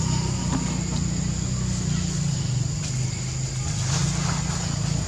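A steady low droning hum with a constant thin, high-pitched whine above it, and a few faint clicks.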